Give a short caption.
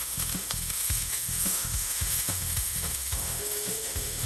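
London broil searing in hot oil and butter in a cast iron skillet: a steady sizzle and fry, with the meat held on its edge by tongs.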